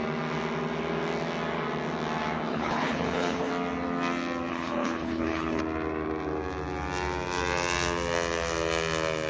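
Engines of a formation of display aircraft droning overhead, several pitches layered together. The pitch slides slowly down as they pass, and a higher note rises near the end.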